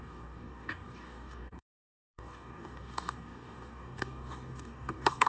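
Light handling noise: a few sharp clicks and taps, mostly in the second half, over a low steady rumble. The sound cuts out completely for about half a second around one and a half seconds in.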